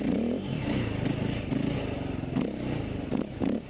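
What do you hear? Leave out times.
KTM EXC enduro motorcycle engine, off-road, revs rising and falling with the throttle over rough ground, with a few brief knocks and clatter as the bike hits rocks.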